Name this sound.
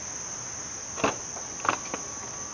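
car door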